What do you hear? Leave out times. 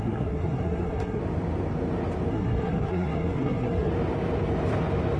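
Kenworth W900L semi truck's diesel engine pulling steadily under load up a hard climb, a low, even drone.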